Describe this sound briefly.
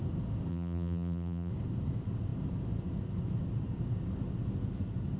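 Car driving through a road tunnel: a steady low rumble of engine and tyres on the road, with an even level throughout.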